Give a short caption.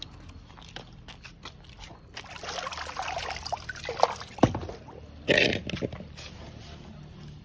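Small toy cars being moved by hand over a rough, rocky surface.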